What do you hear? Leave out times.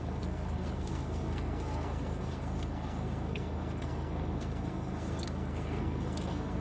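Steady low hum inside a car cabin, with scattered small clicks and rustles of someone handling food and chewing.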